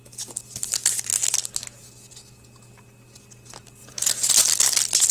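A hockey trading-card pack wrapper being torn open and crinkled by hand. A short stretch of crinkling starts about half a second in and lasts about a second, then there is a pause, then louder, denser crinkling and tearing begins about four seconds in.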